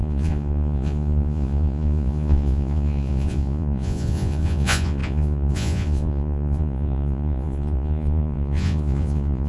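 Steady low hum inside a stationary H5 series shinkansen car waiting to depart, with a few brief rustles and clicks as a paper booklet is handled.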